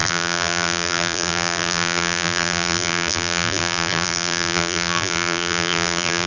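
Scattered faint clicks and ticks of a metal spoon knocking against a metal strainer as watermelon flesh is scooped and pressed, over a faint steady hiss.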